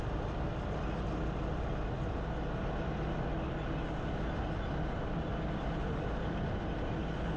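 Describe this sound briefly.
Steady road noise heard while riding through city traffic: a vehicle engine hum under a heavy low wind rumble on the microphone.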